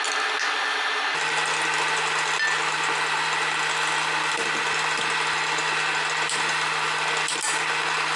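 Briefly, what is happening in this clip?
Sparse light clicks and snips of kitchen scissors cutting fish cake.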